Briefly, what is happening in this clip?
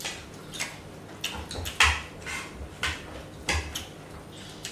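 Fork and spoon clinking and scraping on dinner plates at irregular intervals.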